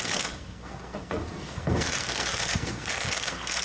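Several short bursts of rapid shutter clicks from a single-lens reflex camera firing in continuous mode, one near the start and a run of them from about halfway on, with a few soft footfalls between.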